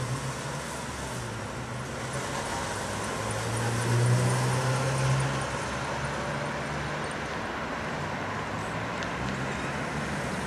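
Road traffic noise heard from a moving car: a steady rush of engine and tyre noise, swelling louder for a second or two about three and a half seconds in.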